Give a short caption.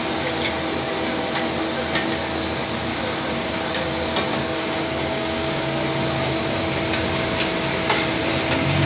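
Metal spatula clicking and scraping now and then on a flat steel griddle, over a steady hum and hiss.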